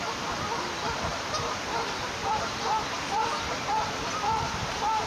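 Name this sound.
swan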